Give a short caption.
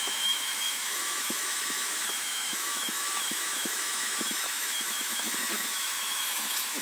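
Household vacuum cleaner with a long hose attachment running steadily with a high whine, vacuuming a car's carpeted cargo floor.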